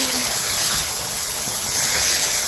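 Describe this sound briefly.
Food sizzling steadily in a hot pan, starting suddenly as it begins to fry.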